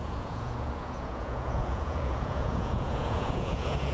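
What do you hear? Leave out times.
Wind rushing over the microphone of a rider on a moving electric scooter, over a steady low rumble of city traffic.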